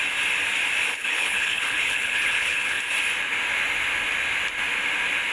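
TIG (argon) welding arc on stainless steel exhaust bellows, a steady hiss that dips briefly twice.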